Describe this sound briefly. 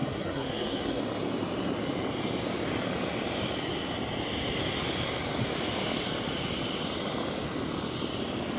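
Cessna Citation Mustang's twin Pratt & Whitney PW615F turbofans running at taxi power as the jet taxis.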